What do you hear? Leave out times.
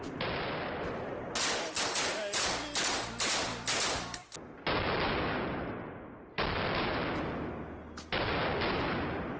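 Submachine gun firing in an echoing indoor shooting range.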